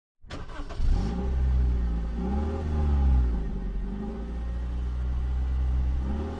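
Motorcycle engine idling and revved several times, its pitch rising and falling slowly with each blip of the throttle. The sound starts abruptly about half a second in.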